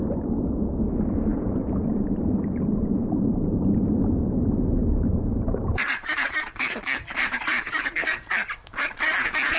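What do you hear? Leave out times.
A run of different animal sounds.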